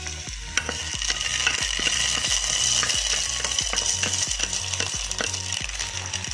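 Hot-oil tempering of mustard seeds, shallots and curry leaves sizzling as it is poured into the chicken curry. The sizzle swells about half a second in and eases off near the end, with light scrapes of the spatula against the pan.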